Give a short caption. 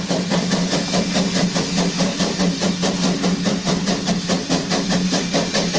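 Standing steam locomotive, Hammond Lumber Co 2-8-2T #17, giving off a steady, loud hiss of steam over a low hum, with a fast, even flutter throughout.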